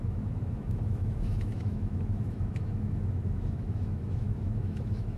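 Steady low rumble of a car's engine and tyres, heard from inside the cabin while the car drives.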